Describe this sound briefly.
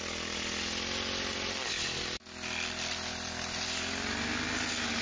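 Brush cutter engine running with a metal cutting blade slashing through grass and weeds, its pitch wavering up and down as the blade bites.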